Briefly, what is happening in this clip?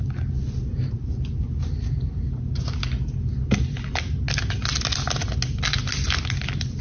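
Silver foil trading-card packs being torn open and crinkled by hand.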